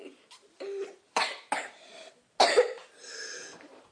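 A girl coughing: a run of short coughs.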